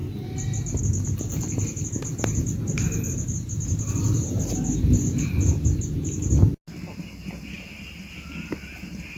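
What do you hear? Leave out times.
An insect trilling in fast, high-pitched pulses over a low rumble.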